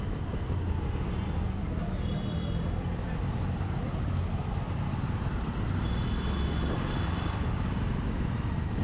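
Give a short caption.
Steady wind rush on the microphone of a GoPro riding along with a bicycle, over road and traffic noise.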